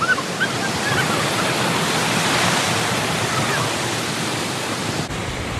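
Steady rush of water spilling over a stone weir below a waterfall, an even hiss of flowing water.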